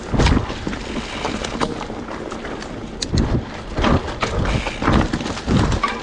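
Mountain bike riding over a dirt forest trail: tyres rolling on dirt and leaf litter, with irregular thumps and rattles as the bike goes over bumps, and wind on the microphone.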